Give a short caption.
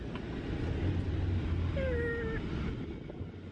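Car cabin noise while driving: wind gusting through the cabin and over the microphone in a low, uneven, pulsing rumble, over steady tyre and road noise.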